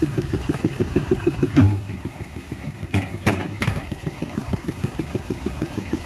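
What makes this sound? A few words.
diesel engine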